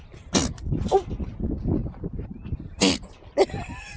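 Goat sneezing twice: two short, sharp bursts about two and a half seconds apart.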